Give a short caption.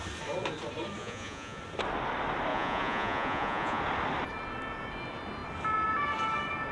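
Footsteps and knocks on stone stairs.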